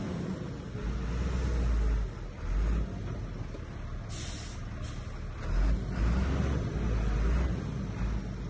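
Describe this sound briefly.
Heavy diesel earthmoving machinery at work, most likely a bulldozer's engine, its note swelling and dropping repeatedly under changing load. Several short high-pitched bursts cut through it.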